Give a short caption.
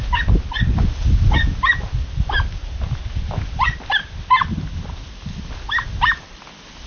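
Podenco puppies giving short, high-pitched yips again and again, over a low rumble of wind on the microphone.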